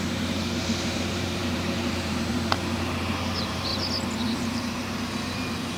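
Steady low engine hum throughout, with a single sharp click about two and a half seconds in as a putter strikes a golf ball.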